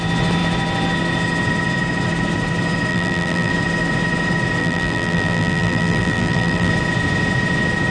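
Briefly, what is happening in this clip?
Helicopter running at flight power, heard from aboard, as it lifts off and climbs: a steady high whine over a deep drone.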